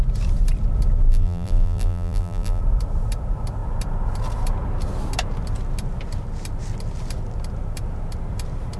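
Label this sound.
car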